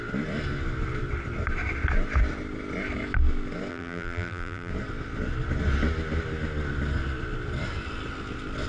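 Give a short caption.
Dirt bike engines idling and blipping, the pitch drifting up and down.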